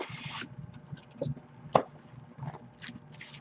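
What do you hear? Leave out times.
Cardboard trading-card box being handled and opened: scattered taps, clicks and rustles of cardboard and packaging.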